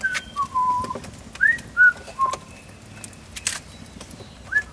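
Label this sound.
wood batoning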